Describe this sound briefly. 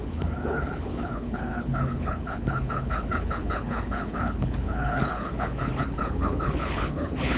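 Pheasants calling: a fast run of short clucking notes.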